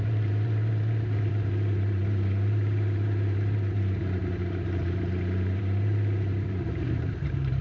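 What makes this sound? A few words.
car engine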